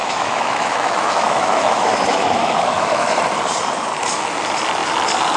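Steady noise of city traffic: car tyres rolling over cobblestone paving.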